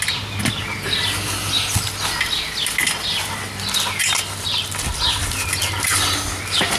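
About six sharp knocks as a hatchet and a narrow spade strike the soil at the base of a steel fence post, against a background of birds chirping.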